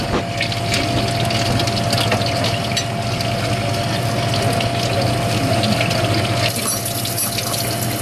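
Water running steadily from a kitchen tap, over a steady low machine hum.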